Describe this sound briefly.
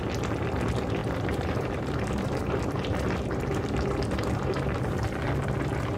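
Creamy meat-and-vegetable sauce simmering in a frying pan, bubbles popping steadily with many small pops.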